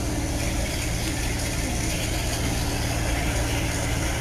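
Dump truck engine idling steadily with a low hum.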